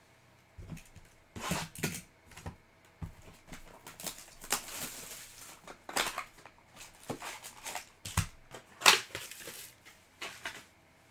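Clear plastic wrapper of a trading card pack crinkling and rustling in hand as it is handled and torn open, with cards shuffling against each other, in irregular bursts; the sharpest crinkle comes about nine seconds in.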